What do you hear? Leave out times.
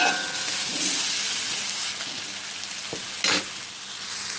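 Onion, ginger and garlic paste sizzling in hot oil in a stainless steel wok, stirred with a metal slotted spatula that clicks and scrapes against the pan.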